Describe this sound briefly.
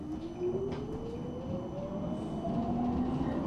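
Electric tram pulling away from a stop, heard from inside the car: the traction drive's whine rises steadily in pitch as the tram gathers speed, while the rumble of the wheels on the rails grows louder.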